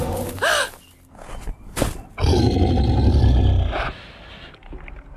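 Two loud, deep monster roars for a snarling wolf-like beast: the first is already going at the start and tails off after about a second, and the second runs from about two and a half seconds in for about a second and a half.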